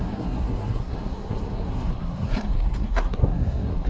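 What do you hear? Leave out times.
Steady low rumble of wind buffeting the microphone and tyres rolling on the path as a bicycle rides along.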